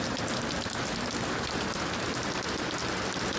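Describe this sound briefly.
Rain falling steadily onto the ground and trees: a dense, even hiss dotted with many sharp little drop impacts.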